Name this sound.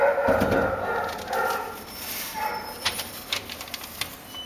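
dog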